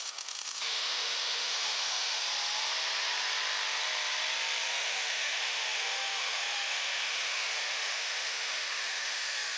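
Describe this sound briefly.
Supercharged pulling-truck engine at full throttle as it drags a weight sled, its pitch climbing steadily through the pull.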